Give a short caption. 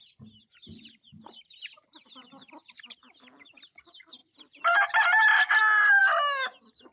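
Young chickens peeping and chirping continuously.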